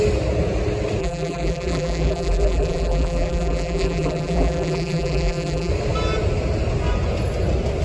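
Street traffic at a busy intersection: cars and city buses driving past, a steady rumble.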